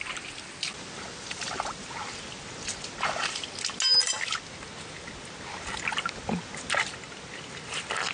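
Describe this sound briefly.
Hands sloshing and splashing in a shallow rocky stream, feeling around and under stones, in irregular bursts of splashes over a steady trickle of running water.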